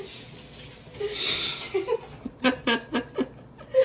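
A Pembroke Welsh Corgi puppy licking and slurping whipped cream with its head inside a paper cup, a wet hissing sound. Over the last couple of seconds a person chuckles in short bursts.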